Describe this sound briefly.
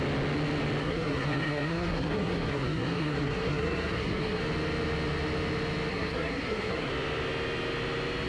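Syma X5C quadcopter's four small electric motors and propellers whirring loudly and close up, a steady buzzing whine of several tones whose pitch shifts a little now and then as the throttle changes.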